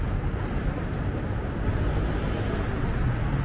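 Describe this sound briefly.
Steady rumble of road traffic on a busy city street, a low even drone of passing cars and heavier vehicles.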